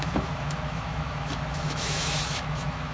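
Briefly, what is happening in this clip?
Light scraping and rubbing on a Goodyear-welted boot's exposed footbed as leftover crumbled cork is worked off, over a steady low hum.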